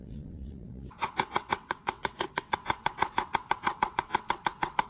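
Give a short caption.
A makeup brush sweeps softly over a plastic eyeshadow compact.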